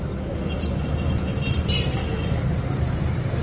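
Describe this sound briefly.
A motor vehicle engine running steadily at idle, a constant low hum.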